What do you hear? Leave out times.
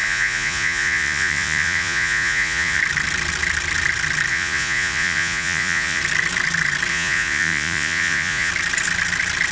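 Toyota 1HZ inline-six diesel engine idling steadily, heard close up at its injection pump.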